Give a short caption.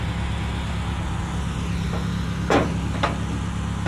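Garden tractor engine idling steadily.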